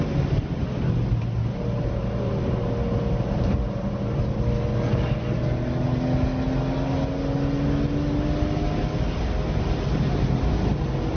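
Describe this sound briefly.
A 2003 BMW M3's inline-six engine heard from inside the cabin, accelerating through the gears: its pitch climbs in four long rising sweeps, dropping back between them, over a steady low drone of engine and road noise.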